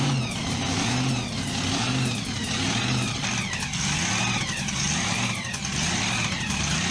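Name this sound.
engine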